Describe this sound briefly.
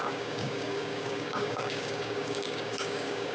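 Fingers tearing the seeds and stems out of raw poblano pepper halves: scattered small wet snaps, crackles and squishes, at irregular intervals.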